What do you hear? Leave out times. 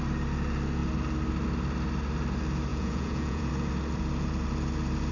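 Gehl skid-steer loader's engine running steadily at an even speed, a constant low hum.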